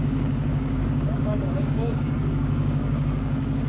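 A 1983 Honda CB1100F's JES-built air-cooled inline-four idling steadily on its CR carburetors, freshly tuned on the dyno.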